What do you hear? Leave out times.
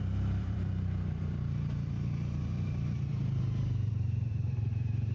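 Polaris Ranger 570 utility vehicle's single-cylinder engine running steadily under way through snow.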